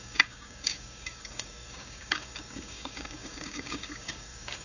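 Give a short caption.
Screwdriver working small screws out of a headlight housing: faint, scattered clicks and scrapes of metal on plastic.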